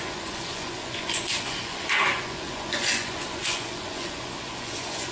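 Felt-tip marker drawing on thin paper: a few short, scratchy strokes, the loudest a little over one and a half seconds in, with quiet stretches between.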